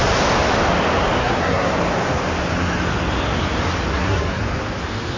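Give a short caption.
Blizzard wind blowing in gusts.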